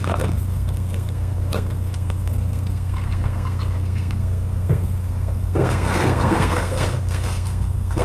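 Hands handling jewelry: a single sharp click about one and a half seconds in, then rustling and light clicking from about five and a half seconds in, over a steady low hum.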